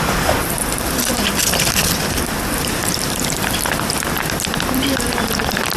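Irregular small clicks and taps, coming thicker and faster from about three and a half seconds in.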